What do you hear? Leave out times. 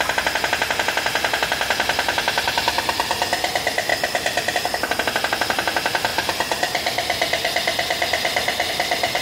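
Frog calling in one long rapid pulsed trill.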